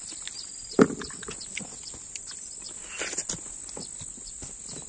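Close-up chewing and mouth smacks of someone eating juicy watermelon, with a sharp smack about a second in, over a steady high-pitched drone of insects.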